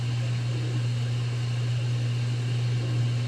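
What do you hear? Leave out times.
Top-loading washing machine running, its wash plate churning clothes in water: a steady low motor hum under a constant hiss of splashing water, with a few faint knocks.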